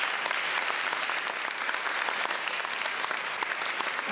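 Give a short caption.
Audience applauding steadily.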